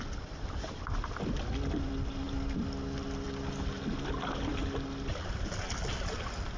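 Wind rumbling on the microphone aboard an open boat, with a sharp click about a second in. A steady low hum, with overtones, starts about one and a half seconds in and stops about three and a half seconds later.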